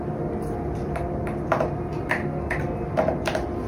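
A string of about seven quick, irregular key or button clicks, like typing on an ultrasound machine's console, over a steady low machine hum.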